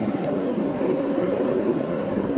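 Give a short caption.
Jet airliner cabin noise as the plane taxis, engines running at low power: a steady, dense rumble and rush.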